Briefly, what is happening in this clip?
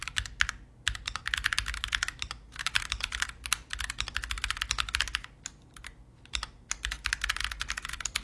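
Typing on an Akko ACR Pro Alice Plus ergonomic mechanical keyboard with Akko CS Crystal linear switches and full internal sound dampening: fast, continuous keystrokes with a few short pauses.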